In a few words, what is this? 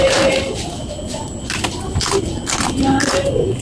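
scissors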